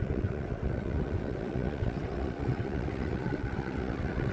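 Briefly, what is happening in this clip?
Steady city street background noise: a low rumble with a constant droning hum at a fixed pitch.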